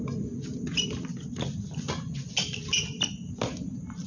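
Badminton rally on a hard outdoor court: several sharp racket-on-shuttlecock hits and footfalls, with short rubber-sole squeaks on the court surface, the loudest hit about three seconds in.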